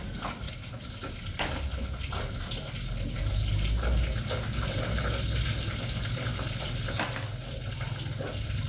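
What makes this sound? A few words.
frying, peeling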